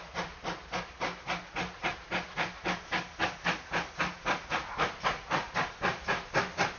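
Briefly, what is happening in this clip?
Passing train coaches rolling by with a steady rumble and wheel clicks.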